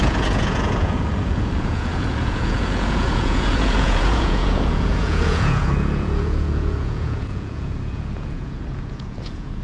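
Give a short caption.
Street traffic: motor vehicles, motorcycles among them, pass one after another, their engine noise rising and fading several times.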